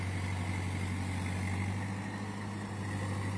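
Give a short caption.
Small crawler bulldozer's diesel engine running steadily, its note shifting a few times as the machine works the dirt with its blade.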